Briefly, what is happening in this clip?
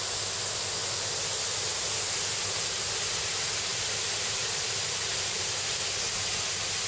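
Tat Ton waterfall cascading over sandstone ledges into a pool: a steady rush of falling water with the flow not yet high, early in the season.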